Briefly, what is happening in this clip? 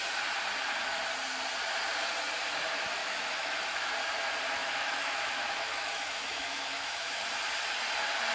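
Steady rushing hiss of industrial machinery running, like a blower, with a faint steady hum-like tone under it.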